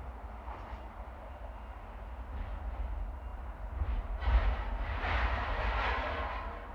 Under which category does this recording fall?
Soundscapes > Urban